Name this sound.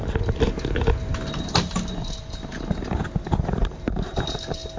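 nail gun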